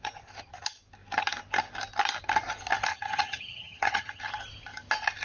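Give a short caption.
Can-opener blade of a 1950s Coricama Italian army pocket knife levering its way around the side of a steel tin can, cutting it crosswise.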